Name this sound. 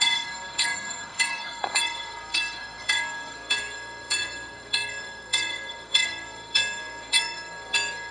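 crossing bell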